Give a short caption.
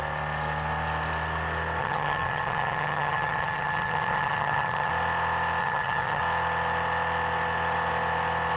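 The engine of the vehicle carrying the camera runs steadily over wind and road noise while it descends a mountain road.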